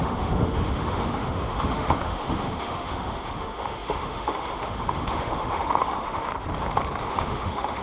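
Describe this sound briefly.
Mountain bike ridden over dry, rough dirt singletrack: steady tyre noise on the dirt and the bike rattling over bumps.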